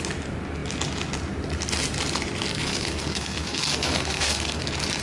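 Small clear plastic bag of spare quadcopter propeller blades crinkling as it is handled in the fingers, a steady run of small crackles.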